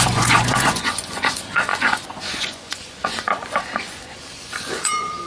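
Scattered sharp taps and knocks of a stone pestle and fingers working crushed spices on a wooden chopping board. A brief high-pitched whine comes near the end.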